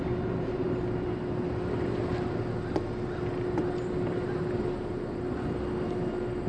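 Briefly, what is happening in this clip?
A motor yacht's engines running steadily at slow speed: an even drone with a constant hum, with a couple of faint clicks.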